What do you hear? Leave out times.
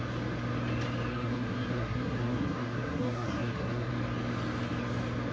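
Steady low electrical hum of a running motor, with no knocks or bangs standing out.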